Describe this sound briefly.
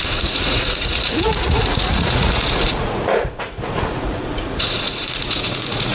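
Electric arc welding.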